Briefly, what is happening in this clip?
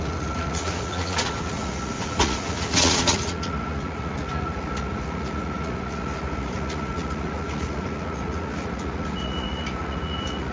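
Inside a Solaris Urbino 12 IV city bus standing at a stop: the engine idles steadily under a constant high whine, with several short hissing bursts and a few pairs of short high beeps.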